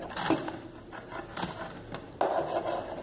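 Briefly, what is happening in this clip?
Handling noise from a tablet, its cable and a keyboard: scattered clicks, taps and light scrapes.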